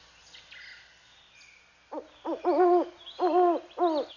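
A bird's low hooting calls: a run of five short cooing notes starting about two seconds in, the middle ones the longest. Faint high chirps of small birds sound behind them.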